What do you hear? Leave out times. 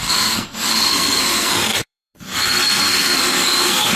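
Cordless drill driving screws through cement board into the subfloor: a string of short runs, each a whine that spins up and winds down, the later runs longer, with abrupt breaks between them.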